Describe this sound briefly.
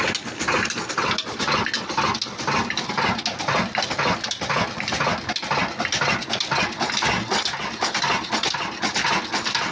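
Pakistani-built 26 hp stationary diesel engine running steadily under belt drive, with a fast, even metallic clatter from the engine and its turning line shaft and pulleys.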